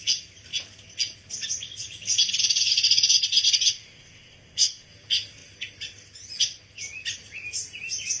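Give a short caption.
Caged pancawarna songbird calling.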